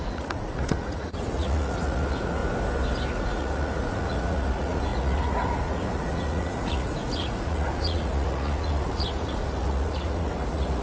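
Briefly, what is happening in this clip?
Outdoor meadow ambience: scattered short, high chirps over a steady hiss and low rumble.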